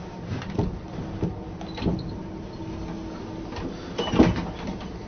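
Téoz intercity passenger coach running with a steady low rumble, while the push-button powered door between carriages opens: a steady mechanism hum for about two seconds mid-way, with a few clicks, then a louder clatter about four seconds in.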